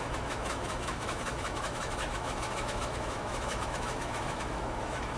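Hand pepper mill grinding black pepper: a rapid run of dry clicks, about six to eight a second, that stops shortly before the end, over a low steady hum.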